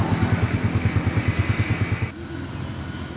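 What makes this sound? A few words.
engine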